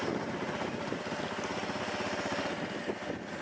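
ATV engine running under load as the quad churns through deep snow, with a steady rapid pulse. It is a little quieter after the first half-second.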